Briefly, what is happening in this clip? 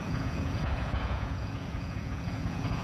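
Aerial firework shells bursting at a distance.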